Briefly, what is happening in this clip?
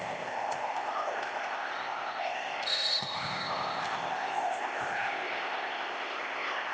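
Futsal play in a reverberant sports hall: the ball being kicked and bouncing on the wooden court, with players and spectators shouting indistinctly throughout.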